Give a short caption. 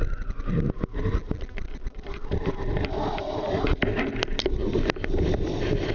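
Rushing wind and water noise on the camera's microphone as a kiteboard hydrofoil rides at speed, throwing spray.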